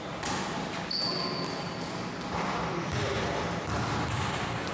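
Basketball thudding on an indoor gym court, a handful of separate bounces and impacts, with a short high squeak about a second in.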